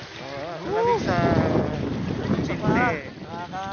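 Voices calling out over wind on the microphone and the wash of water as people wade through a shallow river.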